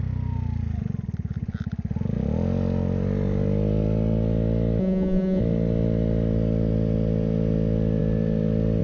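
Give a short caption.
Motorcycle engine running steadily under way.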